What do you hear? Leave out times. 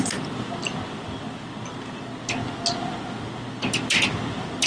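Scattered, quiet clicks of computer keyboard keys and mouse buttons, about a dozen.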